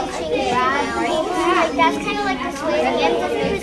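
Classroom chatter: many children's voices talking over one another, with no single voice standing out.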